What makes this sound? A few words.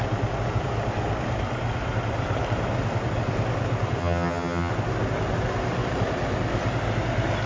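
truck engine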